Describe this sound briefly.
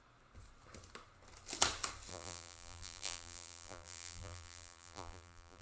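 Plastic wrapping on trading-card packaging torn and crinkled by hand.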